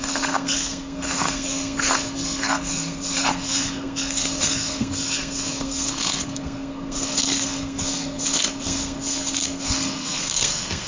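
A small blade cutting and scraping the peel off an orange, in short scratchy strokes about two a second, over a steady low hum.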